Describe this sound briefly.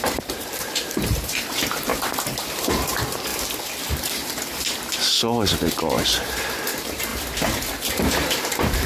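Footsteps and scattered clanks and knocks on steel scaffolding stairs and boards during a climb.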